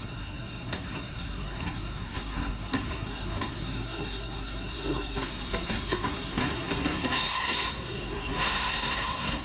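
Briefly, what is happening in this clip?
British Rail Class 350 Desiro electric multiple unit moving slowly through the station with a low rumble, its wheels clicking over rail joints and points.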